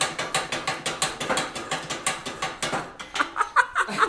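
Hand ratchet clicking rapidly, about seven clicks a second, as it is swung back and forth to turn a bolt on a riding mower's steel frame. The clicking runs for about three seconds, then turns irregular.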